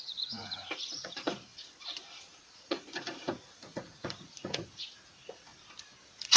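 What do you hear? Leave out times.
Scattered faint clicks and knocks of tool handling.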